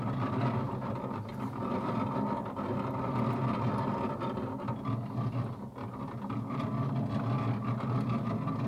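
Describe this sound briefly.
Motor-driven reels of a wood-and-steel, slot-machine-style electromechanical sculpture spinning.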